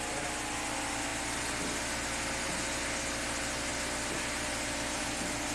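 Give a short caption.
An e-liquid filling line running: a loud, steady machine hum and buzz with a fast even pulsing underneath. The vibratory bowl feeder is shaking its load of plastic caps round the bowl.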